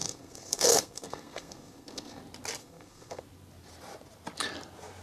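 Packaging being opened by hand: a short rasp about a second in, then faint rustling and light scrapes.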